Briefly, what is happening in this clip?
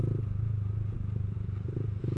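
A motor scooter's engine running steadily while it is ridden in traffic, heard from the rider's seat.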